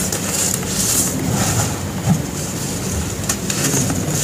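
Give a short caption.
Molded blocks of baking soda crunching and crumbling as fingers squeeze and break them, in a steady run of many small, irregular crackles, with chunks falling into loose powder.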